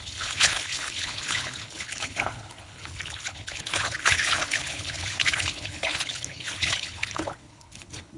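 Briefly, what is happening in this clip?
Water trickling and splashing off a long hoop-framed ring net as it is hauled by hand out of the water over the side of a wooden boat.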